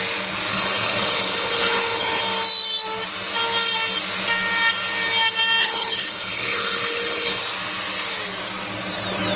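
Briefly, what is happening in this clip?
Dremel rotary tool with a small drill bit whining at high speed while drilling out burnt spots in a fiberglass circuit board, over the steady rush of a fume extractor fan running flat out.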